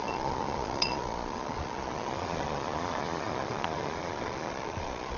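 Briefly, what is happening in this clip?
Steady wind and sea noise on an exposed rocky shore.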